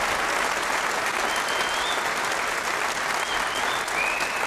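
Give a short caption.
Crowd applauding and cheering, with a few high whistles over the clapping.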